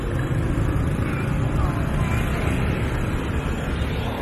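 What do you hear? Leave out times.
Motorbike and car traffic heard from among the scooters while riding: a steady, rumbling mix of engine and road noise, with wind on the microphone.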